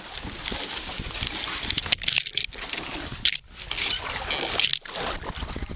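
Canoe paddle strokes sloshing and splashing in the water, with a few short sharp splashes among them.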